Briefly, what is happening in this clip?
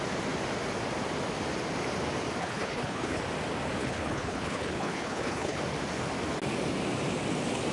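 Mountain river in spate, swollen with snowmelt, rushing white over boulders and rapids: a loud, steady roar of water.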